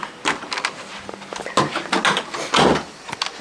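Irregular sharp clicks and knocks of things being handled close by, the loudest a little after two and a half seconds in.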